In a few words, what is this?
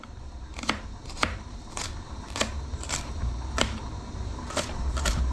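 knife chopping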